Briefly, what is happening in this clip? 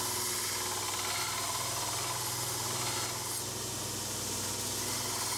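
Electric belt grinder running steadily, with spells of grinding as a steel axe head is pressed against the moving belt.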